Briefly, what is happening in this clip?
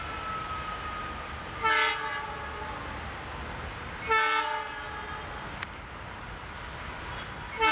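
Horns of twin WDG3A diesel locomotives hauling a goods train, blown over and over in short honks, some in quick pairs or runs, coming faster as the train nears.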